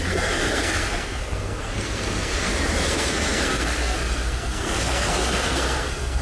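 Small waves washing up on a sandy shore, the surf swelling and fading every few seconds, with a low wind rumble on the microphone.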